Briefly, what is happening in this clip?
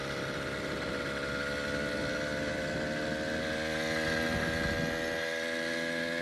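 Small motorized-bicycle engine running under way.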